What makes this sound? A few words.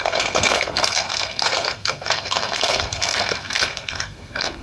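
plastic packet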